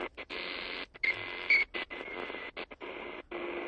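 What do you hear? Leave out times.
Handheld radio receiver's speaker hissing with static as it is tuned down the longwave band.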